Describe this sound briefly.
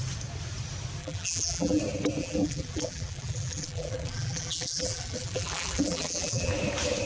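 Baby long-tailed macaque giving short, high-pitched squeaks in several scattered clusters.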